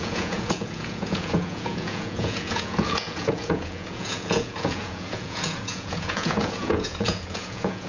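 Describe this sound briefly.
Hand whisk stirring cake batter in a mixing bowl, clinking and scraping against the bowl.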